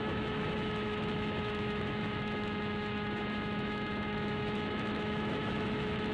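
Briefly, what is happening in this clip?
Electric motor and propeller of an AXN Floater Jet RC plane running at a steady pitch, heard from on board the plane, with wind noise underneath.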